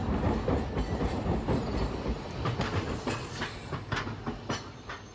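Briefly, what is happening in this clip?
Hiroden tram car 712 passing close by, its wheels rumbling over the junction's crossing track.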